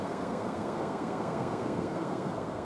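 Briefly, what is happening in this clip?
Whitewater of the Katun River rushing through the Teldykpen rapids, a steady loud wash of water that shifts slightly in level a few times.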